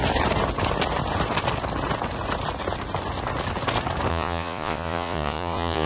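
Wind buffeting the microphone of a moving motorcycle, with the engine running steadily underneath.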